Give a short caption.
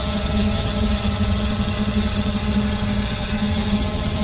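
3DR Iris+ quadcopter's four brushless motors and propellers humming steadily in flight, a constant multi-tone drone with a higher hiss on top.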